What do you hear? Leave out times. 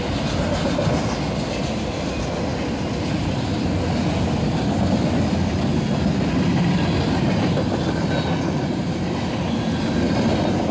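Freight train cars rolling past at a road crossing: a steady rumble with the clickety-clack of wheels over the rail joints, and the crossing bell ringing behind it.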